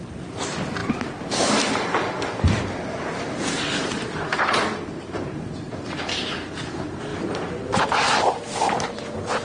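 Handling and moving-about noise in a large hall with a room echo: scattered knocks and clicks, one dull thump about two and a half seconds in, and indistinct voices.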